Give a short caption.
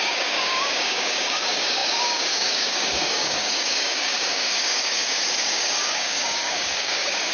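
Several ground firework fountains hissing steadily as they spray sparks.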